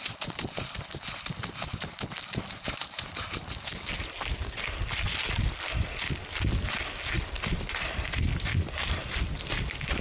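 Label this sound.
footsteps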